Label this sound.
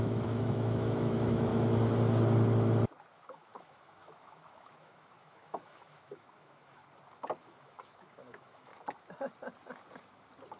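outboard motor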